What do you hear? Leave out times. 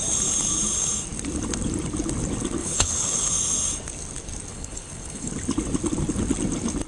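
Scuba diver breathing through a regulator underwater.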